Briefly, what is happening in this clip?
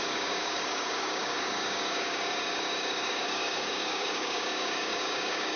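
Small engine of a riding crop sprayer running steadily at a constant speed while it drives and sprays, with a steady high-pitched whine over the engine note and a dense hiss.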